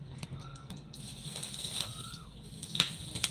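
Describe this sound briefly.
Oil crackling and spitting around taro slices deep-frying in a black iron karahi.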